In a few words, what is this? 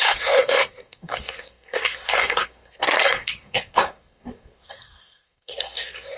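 paper packet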